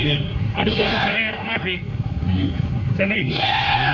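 Goats bleating: a loud, wavering bleat about a second in and another starting near the end, over the chatter of a crowd of people.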